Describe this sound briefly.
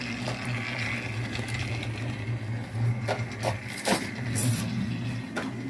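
Battery-powered Trackmaster Thomas toy engine's small electric motor running with a steady hum as it circles plastic track.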